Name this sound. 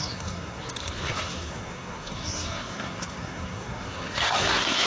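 water splashing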